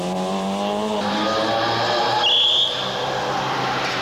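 A rally car's engine at full throttle, its note rising, then changing about a second in. A short high squeal comes about halfway through, typical of tyres scrubbing through a corner.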